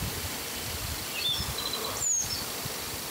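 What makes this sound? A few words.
bird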